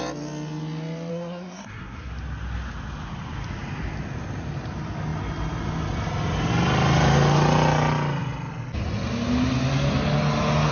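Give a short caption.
Cars making hard street-racing pulls in several short clips: each engine revs up with a rising note that drops back at a gear change and climbs again.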